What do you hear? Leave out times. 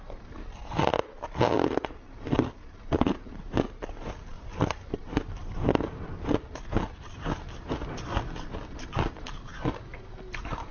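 Refrozen shaved ice being bitten and chewed close to a lapel microphone: a continuous run of sharp crunches and crackles.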